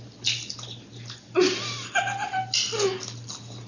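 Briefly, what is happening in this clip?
Close-mic chewing and lip-smacking of someone eating corn on the cob, with many short wet clicks.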